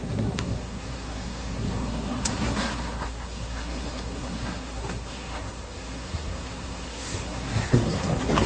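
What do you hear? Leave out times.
A canoe being shifted by hand over rocks: scattered knocks and clicks.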